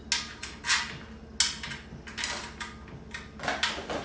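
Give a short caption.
Knocks, clicks and scraping as a black metal cart frame and its wooden shelf are handled and fitted together on a tile floor, with a few short runs of a cordless drill driving screws.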